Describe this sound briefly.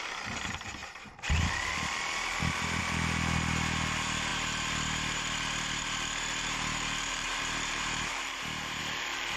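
Power tool cutting scrap metal, running steadily with a high whine.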